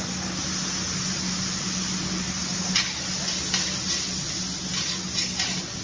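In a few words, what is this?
stir-frying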